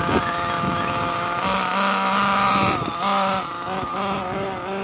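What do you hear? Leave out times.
Radio-controlled model buggies driving on a snowy track, their motors running with a high steady whine that rises in pitch as they speed up.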